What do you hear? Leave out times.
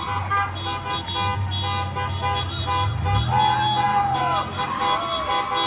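Car and truck horns honking in a slow vehicle parade, several held and tooted horns overlapping.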